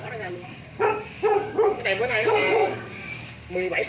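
A dog whining and yipping in short, high, wavering cries, over a steady low hum.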